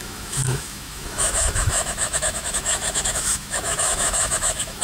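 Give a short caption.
Pen nib scratching on paper in quick, scribbled hatching strokes, faint and coming in short runs.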